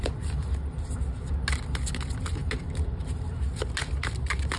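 A tarot deck being shuffled overhand by hand: scattered soft snaps and slides of cards, coming faster in the last second or so, over a steady low hum.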